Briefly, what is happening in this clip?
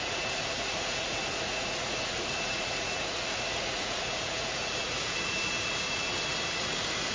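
Small grain auger running steadily as shelled corn pours from a trailer into its hopper.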